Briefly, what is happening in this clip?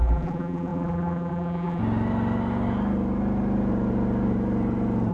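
Can-Am Outlander 1000 XT-P ATV's V-twin engine pulling under throttle.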